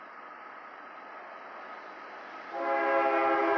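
Lead GE ES40DC diesel locomotive of an approaching CSX freight sounding its air horn: one long chord-like blast starting about two and a half seconds in, the loudest sound, ending near the end. It is a crossing warning. Before it, the train's approach noise builds steadily.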